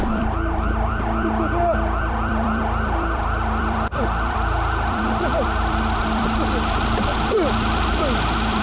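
A steady, fast warbling siren-like tone, about five wavers a second, over a low hum, with a few short sliding calls.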